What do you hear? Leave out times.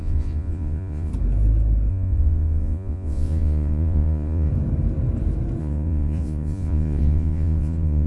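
Car interior: steady low engine and road rumble of a car driving slowly through city streets, with voices talking at times.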